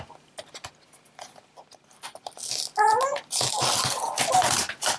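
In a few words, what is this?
plastic packaging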